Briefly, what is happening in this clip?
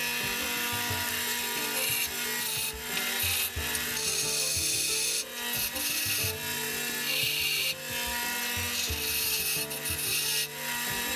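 Bench grinder grinding the head of a steel bolt held in a hand vise: a rough, rasping hiss over the motor's steady hum. It breaks off briefly several times as the bolt comes away from the wheel.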